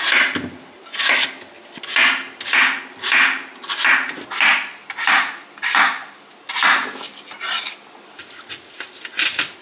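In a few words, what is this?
knife chopping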